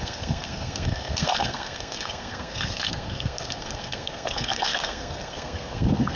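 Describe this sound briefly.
Hands splashing and sloshing in shallow muddy paddy water while feeling through the mud for fish.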